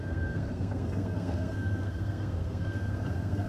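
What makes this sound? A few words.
dough divider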